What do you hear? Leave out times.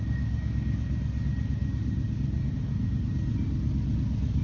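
Freight train led by Union Pacific and CSX diesel locomotives approaching and passing close by: a steady low engine rumble that grows louder.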